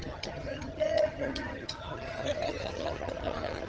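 Distant voices of footballers and spectators calling out across an open pitch, with one voice louder about a second in, over a low rumble.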